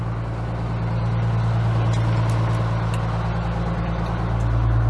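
1982 American LaFrance fire engine idling: a steady low engine hum that grows a little louder toward the end.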